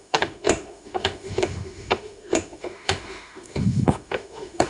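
Irregular light metallic clicks and ticks, about two or three a second, as the belt-tensioning bracket on a Husqvarna LC 48V mower deck is moved by hand, with a dull thump about four seconds in.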